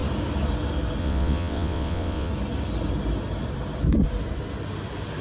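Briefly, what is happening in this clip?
Steady low rumble in a kitchen with gas-fired takoyaki griddles.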